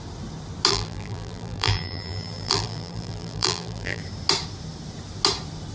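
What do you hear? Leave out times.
A short loud burst.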